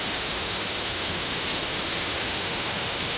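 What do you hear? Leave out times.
Heavy rain pouring down steadily in a severe thunderstorm.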